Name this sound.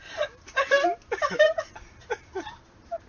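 laughter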